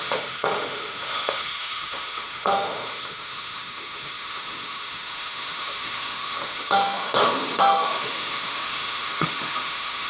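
White mushrooms sizzling in oil in a metal wok as a spatula stirs them. The spatula knocks against the wok a few times, each knock ringing briefly: once about half a second in, again about two and a half seconds in, and three times in quick succession around six and a half to seven and a half seconds in.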